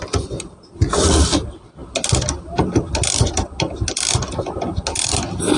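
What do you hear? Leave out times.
Brass wall-clock movement being assembled: sharp metallic clicks and taps as plates and gear wheels are handled and seated.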